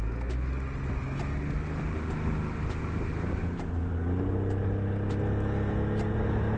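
Tiller outboard motor on a small aluminum fishing boat running under throttle, its pitch stepping up about halfway through as the boat speeds up, with scattered sharp taps over the engine.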